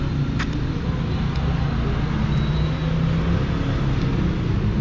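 Steady low rumble of road traffic with an engine's hum in it, and a single click about half a second in.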